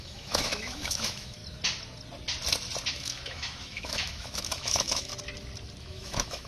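Live fish flopping in a cast net on grass and leaves: irregular flapping slaps and rustles, several close together at times.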